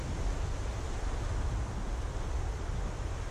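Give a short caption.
Ocean surf breaking and washing across a shallow reef shelf, a steady loud rushing wash.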